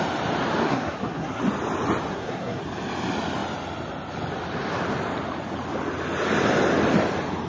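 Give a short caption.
Rushing noise of small waves washing in at the water's edge, mixed with wind.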